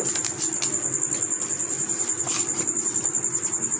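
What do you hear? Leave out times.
A steady high-pitched trill pulsing quickly and evenly, with scattered light clicks and crinkles of the paper backing as silver varq leaf is pressed onto laddoos.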